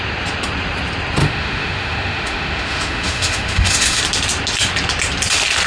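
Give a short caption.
The foil wrapper of a trading card pack crinkles and crackles as it is handled and torn open.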